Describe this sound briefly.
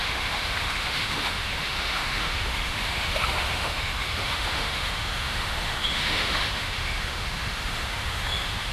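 Water trickling and babbling steadily, with many small droplet-like ticks.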